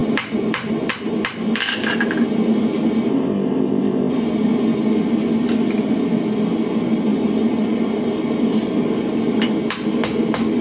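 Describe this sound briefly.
Hand hammer striking hot steel on an anvil while dressing a forged bottle-opener ring.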